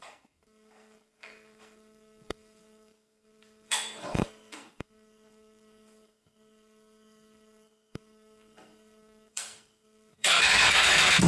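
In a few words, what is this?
motorcycle engine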